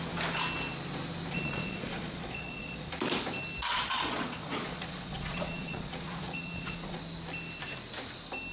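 Growatt SPF5000ES inverter's keypad beeping: short, high beeps about once a second as its buttons are pressed to step the bulk charging voltage setting, with a few sharper clicks in the first half.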